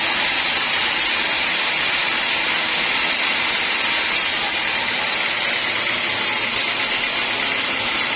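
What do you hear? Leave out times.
Large band sawmill cutting lengthwise through a hard acacia log. The blade in the wood and the machine's motor make a steady, unbroken sawing noise that holds an even level throughout.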